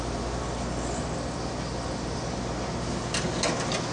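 Battered calamari frying in a commercial deep fryer, the oil bubbling, over a steady low hum of kitchen machinery. Two short sharp clicks about three and a half seconds in.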